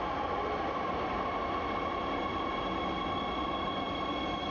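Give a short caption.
Hohhot Metro Line 2 subway train pulling into an underground station: a loud, steady rush of wheels on rail.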